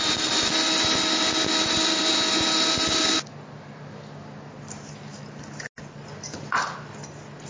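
Electric mixer grinder running at high speed with its small stainless-steel dry-grinding jar, grinding cardamom pods to powder, then switched off suddenly about three seconds in. A single short knock follows a few seconds later.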